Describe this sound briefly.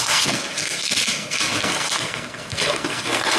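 Crunching and crinkling while eating battered fried chicken wings from takeout packaging.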